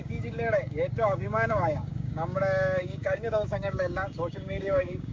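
A man talking over the steady, low, pulsing rumble of an idling engine.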